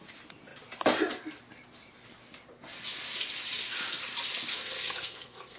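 A water tap running for about two and a half seconds, turned on about two and a half seconds in and shut off near the end. Before it, a single sharp knock about half a second in, with a few light clatters.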